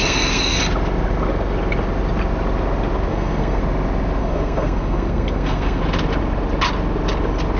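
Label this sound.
machinery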